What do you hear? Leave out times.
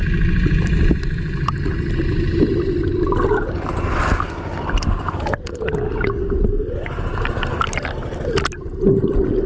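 Muffled underwater sound picked up by a camera held below the surface: a steady low rumble of churning water, with gurgling bubbles now and then.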